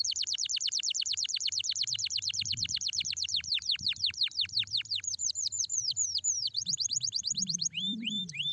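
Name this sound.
canary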